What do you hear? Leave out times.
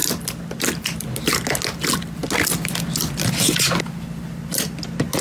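Hands pressing and squeezing thick glossy slime, making many quick, irregular sticky clicks and pops.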